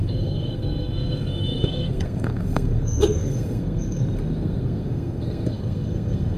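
Dense street traffic heard from inside a taxi: a steady low rumble of engines and tyres. A high-pitched squealing tone is held for about two and a half seconds at the start and again near the end, and there is a single sharp click about halfway.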